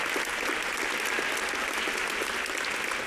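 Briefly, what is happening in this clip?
Sustained applause from a large audience in a hall.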